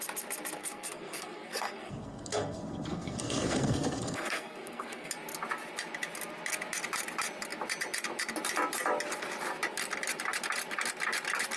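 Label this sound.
ratchet wrench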